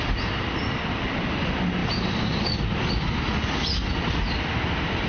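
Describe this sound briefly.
NJ Transit double-deck passenger coaches rolling past at close range: a steady rumble of wheels on rail, with brief high wheel squeals several times.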